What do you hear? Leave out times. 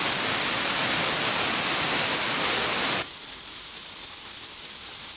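Shiraito Falls' many thin streams pouring down the cliff.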